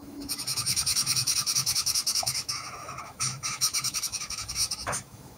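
Felt-tip marker rubbing on paper in quick back-and-forth colouring strokes, faint. The strokes pause briefly about two and a half seconds in, then go on again.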